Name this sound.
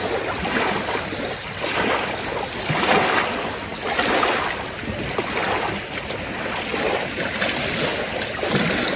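lake waves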